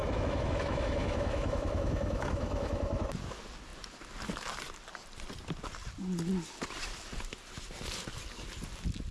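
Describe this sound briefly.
Suzuki DR650 single-cylinder engine running as the bike pulls up.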